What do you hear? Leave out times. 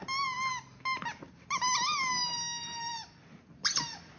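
Squeaky dog toy being chewed and squeezed by a dog.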